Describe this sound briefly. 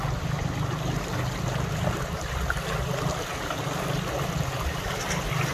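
Steady wind rumble on the microphone over small waves lapping, with no distinct events.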